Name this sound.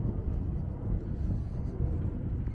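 traffic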